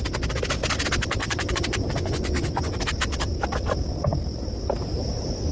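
A stiff hand brush scrubbing sawdust off a wooden carving block in quick, faint scratchy strokes. The strokes are rapid for about two seconds, then slow and thin out, and a couple of light taps follow.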